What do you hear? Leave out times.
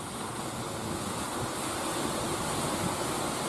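Surf breaking and washing up a beach, with wind on the microphone.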